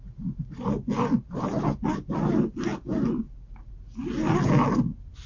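A marking pen scratching short strokes on fabric along a ruler, about two strokes a second, followed by one longer rub.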